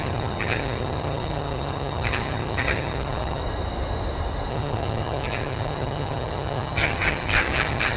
Kinmen National Park, Taiwan - In the woods
In the woods, Birds singing, Sound of insects, Wind
Zoom H2n MS +XY